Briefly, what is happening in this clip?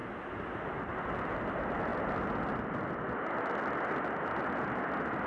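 Boeing 747-400 freighter's four jet engines passing close on its landing, with a whining tone over a dense jet noise.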